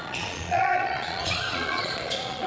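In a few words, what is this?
basketball game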